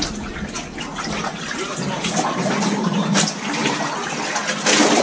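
Water sloshing and splashing as clothes are washed by hand in a basin of soapy water, with a few sharper splashes.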